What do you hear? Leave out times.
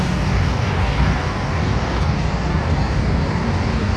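Heavy-truck diesel engine of a 2025 Kenworth W900 (605 hp) idling, a steady low rumble.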